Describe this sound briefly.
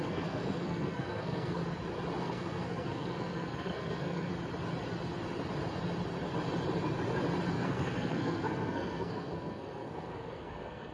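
Freight cars rolling past close by.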